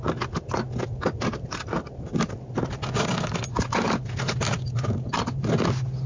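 Rusty nails being picked off a workbench and dropped one by one into plastic bottles of white vinegar, making a run of light clicks and clatters against the plastic and each other. A steady low hum runs underneath.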